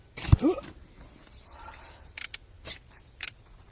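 Steel spade digging in soil around a buried metal safe: a loud short scrape with a bending pitch about half a second in, then several short chops of the blade into dirt and roots.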